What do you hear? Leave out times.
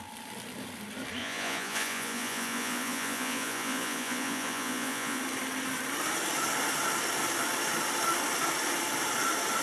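Countertop blender running as it purées leafy greens, blueberries and liquid into a green smoothie.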